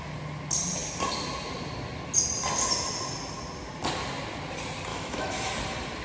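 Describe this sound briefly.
Badminton rackets hitting a shuttlecock in a rally.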